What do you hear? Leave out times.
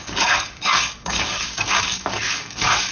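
Wooden spatula scraping across a nonstick frying pan as split lentils are stirred and roasted dry, the grains rattling against the pan.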